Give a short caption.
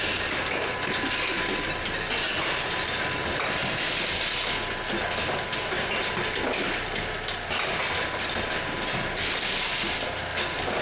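Automatic insulin syringe assembly machine running: a steady clatter of small metal clicks and knocks from its grippers and slides.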